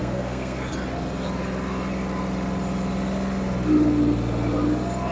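Diesel engine of a New Holland 3630 tractor with a modified turbo and injection pump, working under heavy load while pulling a cultivator through soil. A louder, higher note comes in about four seconds in.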